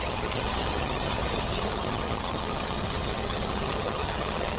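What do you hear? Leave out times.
Mercedes Arocs 8x4 concrete mixer truck's diesel engine running steadily.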